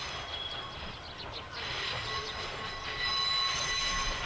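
Electric train moving on the line, with a steady high-pitched squeal from its wheels over a low running rumble; the squeal grows louder about two seconds in.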